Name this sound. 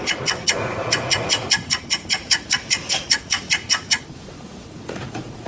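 clicking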